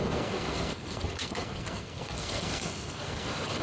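Strong wind buffeting a camping tent: a steady rushing noise with the tent fabric flapping, and one sharp click a little under one and a half seconds in.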